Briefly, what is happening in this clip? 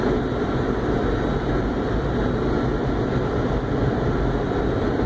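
Automatic car wash heard from inside the car: a steady rushing noise of the wash equipment working on the car, with a faint steady hum.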